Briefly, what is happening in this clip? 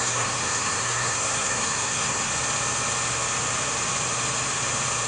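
Steady hiss with a low electrical hum and nothing else: the background noise of a silent home-movie transfer.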